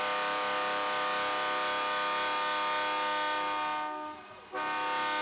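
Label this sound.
goal horn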